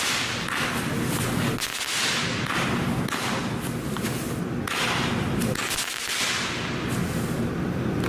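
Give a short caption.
Consumer aerial fireworks bursting overhead: about a dozen sharp bangs at irregular intervals, each trailing off in a hiss or crackle.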